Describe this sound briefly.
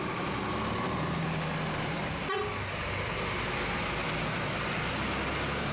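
DAF tractor unit pulling a Schmitz tipper trailer driving past close by: its diesel engine runs steadily under the sound of tyres on the road.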